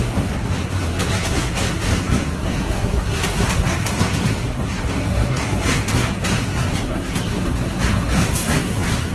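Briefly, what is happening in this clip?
R160A subway train running into the station and slowing: a steady rumble with wheels clicking over rail joints.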